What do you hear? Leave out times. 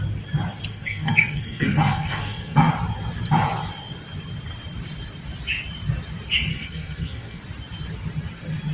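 Insects drone in one steady high pitch throughout.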